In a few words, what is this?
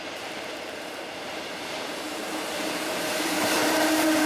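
freight train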